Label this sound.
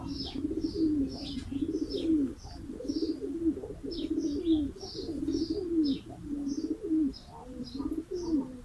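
pigeon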